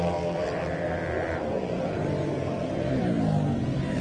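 Several race-tuned 130 cc automatic scooter engines running at high revs as the bikes come past, their overlapping pitches sliding up and down.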